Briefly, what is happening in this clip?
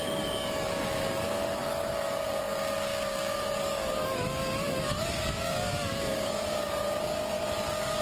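Brushless electric motors and propellers of a small RC aircraft, heard from its onboard camera.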